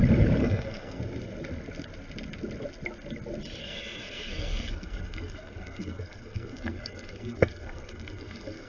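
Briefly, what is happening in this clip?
Underwater scuba breathing.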